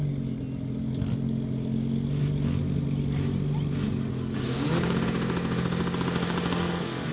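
Turbocharged Audi 2.5 TFSI inline-five engine in a tuned VW Golf R running at low revs as the car creeps forward, with small blips of throttle. Past the midpoint a louder, hissier stretch of engine sound rises and then falls in pitch over about two seconds.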